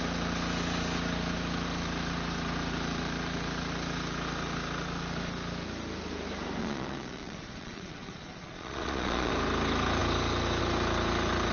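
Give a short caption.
Engine of a homemade bandsaw sawmill running steadily.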